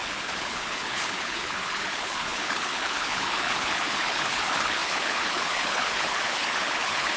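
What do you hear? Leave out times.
Creek water running over rocks: a steady rush.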